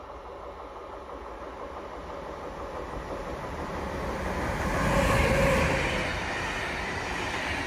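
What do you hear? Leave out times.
A train approaching and passing close by.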